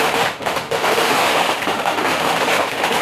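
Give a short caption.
Hollow plastic blind-box capsules clacking and clattering against one another in a continuous run of small knocks as they are handled and shifted about by the handful.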